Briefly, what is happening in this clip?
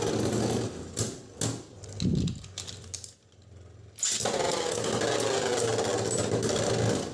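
Beyblade spinning tops whirring and scraping on the plastic floor of a Beystadium, with sharp clicks as they strike each other.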